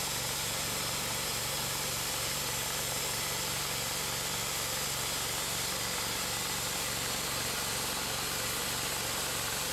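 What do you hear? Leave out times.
Timberking B-20 portable bandsaw mill's engine and band blade sawing through a white oak log, running steadily under load.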